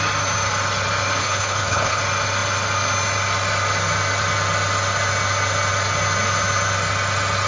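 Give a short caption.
A single-bucket milking machine's 1.5 HP vacuum pump unit running steadily, with a constant low hum.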